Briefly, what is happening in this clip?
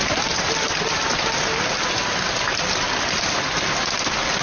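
Steady rain falling on a wet road and leafy shrubs, an even patter with many distinct drop ticks.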